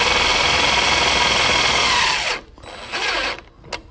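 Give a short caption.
Cordless drill running against the sheet-metal elbow of a garage heater's exhaust vent.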